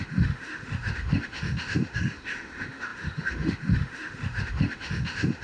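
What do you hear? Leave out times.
A large flock of domestic ducks quacking nonstop, many calls overlapping into one dense chorus.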